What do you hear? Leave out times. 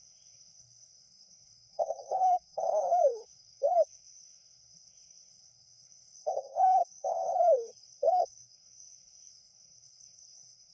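Spotted dove cooing.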